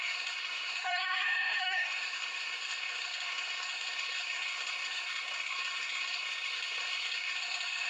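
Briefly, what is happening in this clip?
Loksound V3.5 sound decoder in a model Mack railbus playing its engine-running sound through the model's small speaker, thin with no low end.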